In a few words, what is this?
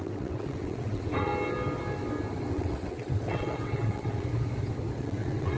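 bell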